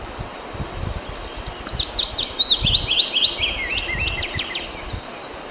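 A small songbird singing one phrase of about three and a half seconds: a quick run of sharp high notes that falls in pitch as it goes.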